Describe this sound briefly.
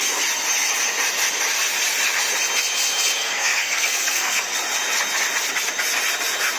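Hand-held electric air blower running at full speed, blowing dust out of an open power amplifier's chassis.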